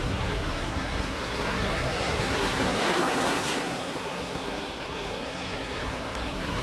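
Sea water washing and wind buffeting the microphone, with a burst of splashing about two and a half seconds in as a hooked sea trout thrashes at the surface close in.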